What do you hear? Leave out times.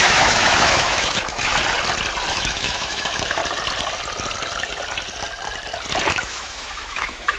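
A few handling knocks and clatter.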